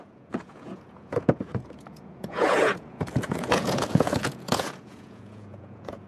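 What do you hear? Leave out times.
Hands opening a box of 2012 Panini Certified football cards and its foil packs: irregular crinkling, rustling and handling clicks.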